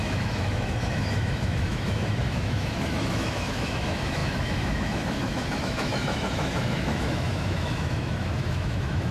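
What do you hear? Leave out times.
Double-stack intermodal freight train rolling past, a steady, even noise of steel wheels running on the rails, with faint wheel squeal at times.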